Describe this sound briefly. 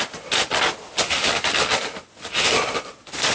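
Thin pages of a large Bible being flipped through quickly by hand.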